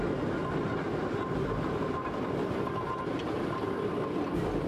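Case steam traction engine running, a steady, loud mechanical sound from its working steam engine.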